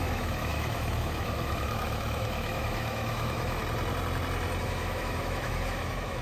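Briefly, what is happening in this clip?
JCB 3DX backhoe loaders' four-cylinder diesel engines running, a heavy steady drone.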